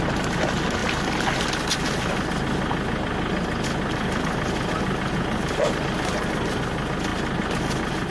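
Safari game-drive vehicle's engine idling steadily, with a few faint clicks and one sharp knock about five seconds in. The sound fades out just before the end.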